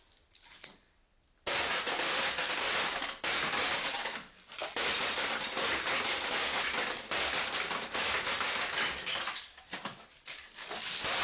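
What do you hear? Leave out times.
Hammer beating rapidly and almost without pause on the metal backplate and frame of a gutted LCD monitor panel, with glass shards crunching and shattering under the blows.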